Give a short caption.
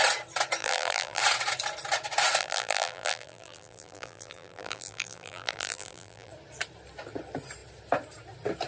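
Metal tools and parts clinking and rattling.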